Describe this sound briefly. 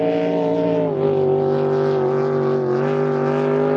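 Supercharged engines of hot rod V-drive flat-bottom boats running hard across the water.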